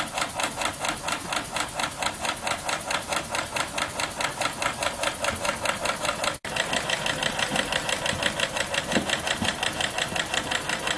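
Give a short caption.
Small rotary valve model steam engine running on compressed air.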